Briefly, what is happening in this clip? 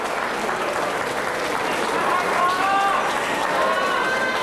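A ring announcer's long drawn-out call.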